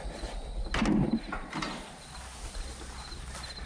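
Wooden garden gate with a metal slide-bolt latch knocking once about a second in.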